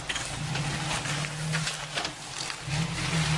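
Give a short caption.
1993 Toyota 4Runner's engine running at low revs while crawling through a rocky creek bed.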